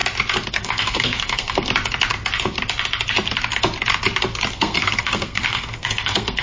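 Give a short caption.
Fast touch-typing at about 95 words per minute on an Epomaker Skyloong SK61S 60% mechanical keyboard with Gateron Red linear switches in a plastic case: a rapid, continuous clatter of keystrokes.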